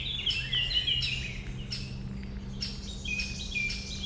Forêt de Corsuet, Aix-les-bains France - Tempo pic.
Près d'un nid de pic concert d'oiseaux en forêt de Corsuet.